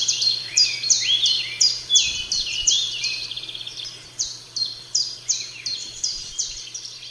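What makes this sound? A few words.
birds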